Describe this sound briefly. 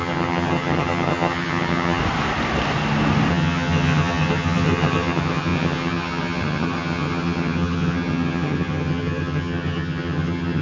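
Claas Axion 930's six-cylinder diesel engine running steadily under load as the tractor pulls a reversible plough through stubble.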